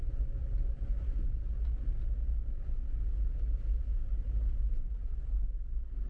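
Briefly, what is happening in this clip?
Car driving on a wet road, heard from inside: a steady low rumble of engine and tyres.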